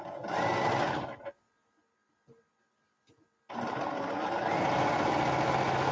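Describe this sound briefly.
Bernina sewing machine stitching fabric in two runs.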